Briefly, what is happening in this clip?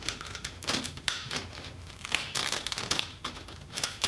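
Plastic display bezel of an MSI GL62M laptop being pried off by hand. Many irregular clicks and crackles come from the plastic flexing and the bottom adhesive strip letting go.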